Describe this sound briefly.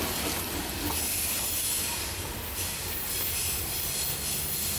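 Steel wheels of the last loaded coal hopper cars rumbling past on the rails with a high-pitched wheel squeal.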